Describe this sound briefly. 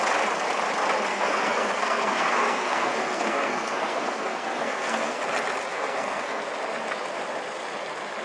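A train passing on the nearby railway.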